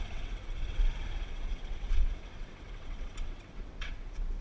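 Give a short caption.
Motorcycle being ridden along a street: a low engine and road noise under a fluctuating wind rumble on the microphone.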